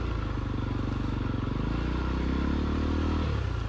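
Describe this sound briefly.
KTM 250 EXC-F single-cylinder four-stroke enduro bike engine running at low to moderate revs, the pitch repeatedly dropping and picking up again as the throttle is closed and opened on a rocky downhill.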